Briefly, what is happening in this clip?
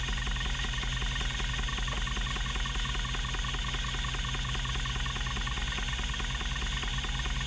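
Lapine Titan 3532 hard drive seeking non-stop during a seek test: its band-driven stepper actuator chatters in a rapid, even stream of steps as the heads swing back and forth, over the steady sound of the 3600 RPM spindle.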